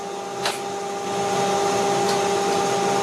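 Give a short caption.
An air compressor runs with a steady hum while a pneumatic nail gun fires a few times into the pine cabinet frame with sharp snaps.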